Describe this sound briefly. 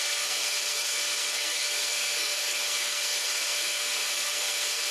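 Electric angle grinder running at full speed together with a heat gun blowing on full: a loud, steady whine over a rush of air.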